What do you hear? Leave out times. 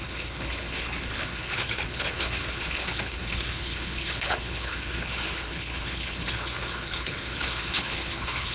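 Rabbit pieces sizzling as they are sautéed in butter in a pot on high heat: a steady crackling hiss. Now and then the tongs tap or scrape against the pot.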